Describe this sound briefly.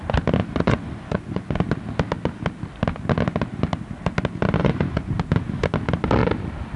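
Daytime aerial fireworks bursting overhead.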